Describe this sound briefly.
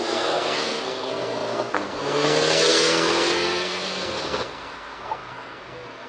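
A series of cars accelerating hard past, one after another, each engine revving up with a rising pitch as it goes by.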